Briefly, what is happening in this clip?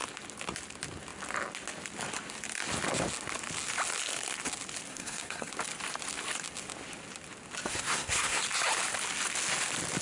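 Plastic stretch wrap being pulled off its roll and wound around tree trunks, crinkling and rustling in bursts.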